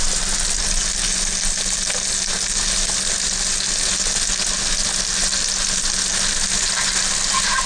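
Freshly cooked scrambled eggs and steak sizzling in a hot ceramic-coated frying pan as they are served out with a spatula: a steady hiss, with a few light scrapes just after the start, over a steady low hum.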